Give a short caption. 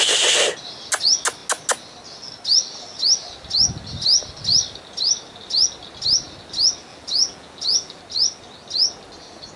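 Sunbird calling without pause.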